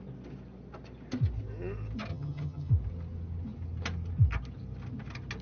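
Clicks, knocks and handling noise of a computer case side panel being unscrewed and taken off, over a steady low hum.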